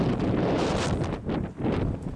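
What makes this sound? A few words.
wind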